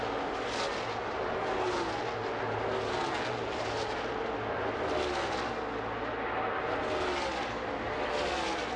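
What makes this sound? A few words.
race car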